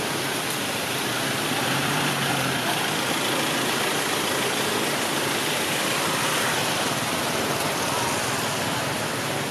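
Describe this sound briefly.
Street traffic: cars and motor scooters passing.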